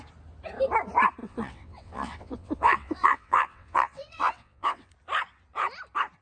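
Small dog, a Pomeranian, barking in a fast run of sharp barks, two or three a second, for about six seconds before stopping.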